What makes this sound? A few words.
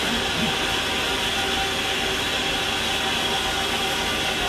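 steam locomotive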